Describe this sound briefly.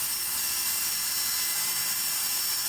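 Oster Classic 76 electric hair clipper with a size 1A detachable blade running steadily while it cuts hair up against the grain around the ear: a continuous motor hum and buzz mixed with the hiss of the blade through short hair.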